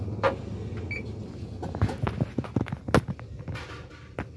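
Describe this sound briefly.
Steady low machine hum in an excavator cab.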